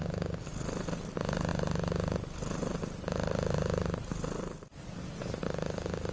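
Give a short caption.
Domestic cat purring quietly and steadily.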